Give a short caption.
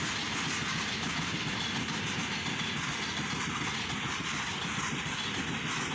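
Freight train of open-top wagons rolling past on the adjacent track: a loud, steady noise of wagon wheels running on the rails.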